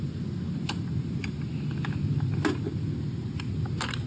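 Metal 50-cal ammo can being unlatched and its lid opened: a few sharp metallic clicks and knocks, the loudest about two-thirds of the way in, over a steady low rumble of traffic.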